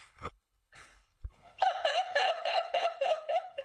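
A young woman laughing hard in quick repeated bursts, about five a second, starting about two seconds in after a short quiet.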